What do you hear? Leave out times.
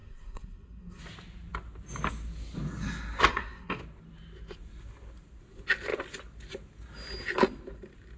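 Scattered clicks and knocks of a valve cover being set onto a VW TDI pump-injector engine's cylinder head and fastened down by hand.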